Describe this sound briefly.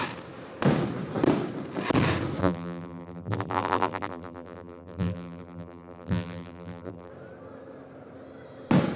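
Aerial firework shells bursting overhead in a string of loud, irregular booms, each with a short echoing tail.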